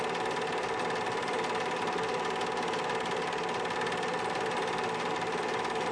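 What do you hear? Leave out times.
Home-movie film projector running: a steady, unchanging mechanical whir and chatter from its motor and film transport, with several constant hums.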